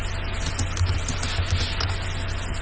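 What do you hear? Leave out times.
Keystrokes on a laptop keyboard typing a short terminal command.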